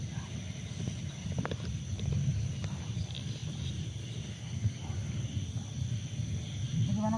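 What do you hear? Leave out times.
Low, rough guttural grunting and heavy breathing from a man, running throughout.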